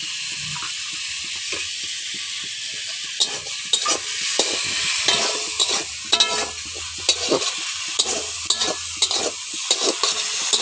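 Potato pieces frying in hot oil in a metal wok, a steady sizzle, while a metal spatula stirs them. From about three seconds in, the spatula clinks and scrapes against the pan many times.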